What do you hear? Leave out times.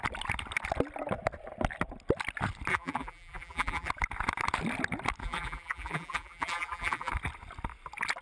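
Choppy waves and a swimmer's splashing washing over an action camera held at the water's surface on a pole.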